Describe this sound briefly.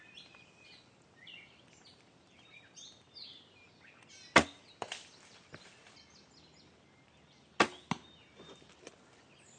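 Compound bow shots.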